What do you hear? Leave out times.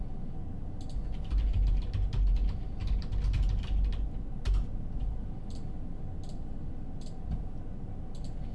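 Typing on a computer keyboard in several short bursts with pauses between, the keystrokes coming with dull low knocks, over a faint steady hum.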